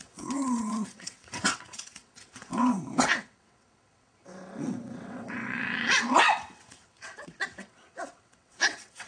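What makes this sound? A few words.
dog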